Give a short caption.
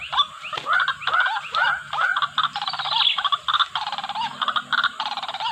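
White-breasted waterhens (wak-wak birds) calling.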